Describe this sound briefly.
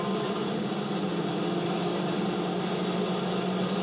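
Onboard engine and road noise of Renault Sport hatchbacks at speed on a race track, played back through computer speakers.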